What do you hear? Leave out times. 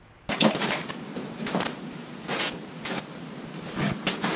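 Hand-working noises at a wooden kayak's deck-hull seam.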